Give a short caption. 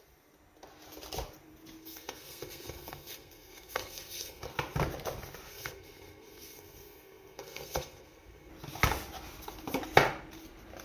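Long cardboard knife boxes slid, shuffled and set down by hand on a wooden tabletop: irregular scraping and rustling with light knocks.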